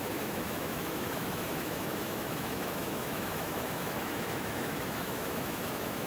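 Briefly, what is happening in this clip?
River rapids rushing, a steady, unbroken whitewater roar.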